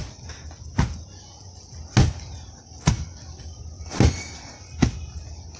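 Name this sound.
hand rammer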